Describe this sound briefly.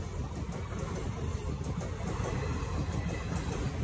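Indian Railways passenger coaches rolling past close by.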